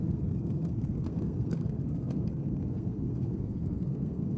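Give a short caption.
Airliner cabin noise during the takeoff roll and climb-out: a loud, steady, deep rumble from the jet engines at takeoff power, heard from a window seat over the wing.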